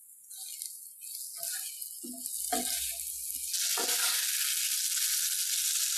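Marinated chicken pieces frying in hot oil in a pan: a light sizzle with a few clinks and scrapes of a utensil. Then a much louder sizzle starts abruptly and cuts off suddenly about three seconds later.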